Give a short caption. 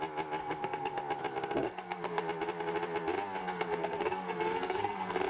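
Honda CR125 two-stroke dirt bike engine running just after starting.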